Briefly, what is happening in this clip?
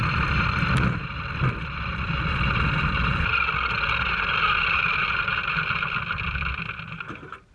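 Nanchang CJ-6A's nine-cylinder radial engine and propeller running on the ground, heard from inside the cockpit.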